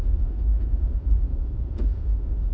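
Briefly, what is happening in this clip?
In-cab noise of a vehicle driving slowly on a snow-packed street: a steady low rumble of engine and tyres.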